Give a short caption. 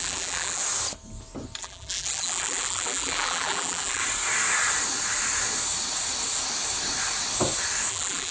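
Aerosol spray can hissing as it sprays paint onto a saw handle.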